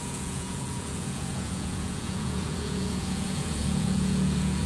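A motor vehicle's engine running, a steady low rumble that grows louder about four seconds in.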